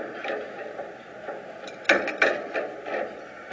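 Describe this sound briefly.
Adjustable wrench working a nut on a steel adjusting rod: a string of sharp metal clicks and clinks at uneven intervals as the wrench is turned and refitted on the nut.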